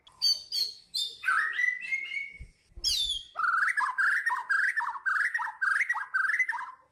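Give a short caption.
White-crowned shama (the Bornean, Kalimantan race of the white-rumped shama) singing loudly and continuously in varied phrases.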